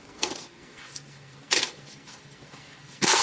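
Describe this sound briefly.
Footsteps crunching in snow: a few separate crunches.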